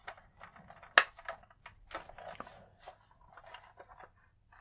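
Hard plastic toy X-Wing fighter being handled and turned over: scattered light clicks and taps of plastic parts, with one sharper click about a second in.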